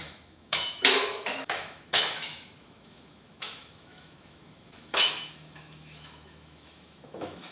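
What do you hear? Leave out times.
Farmyard fowl calling in a series of short, loud bursts.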